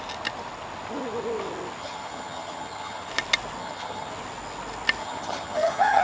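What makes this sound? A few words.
rooster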